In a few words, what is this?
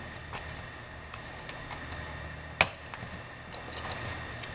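laptop plastic clip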